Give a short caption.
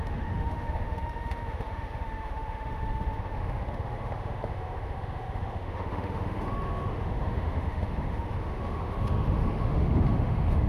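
Off-road motorcycle engine running steadily as it rides down a rough gravel trail, its pitch wavering a little. Heavy wind rumble sits on the helmet microphone.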